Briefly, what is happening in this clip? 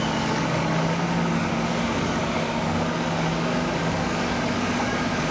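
John Deere 8345R tractor's diesel engine working hard under heavy load, held at steady high revs as it drags a weight-transfer pulling sled.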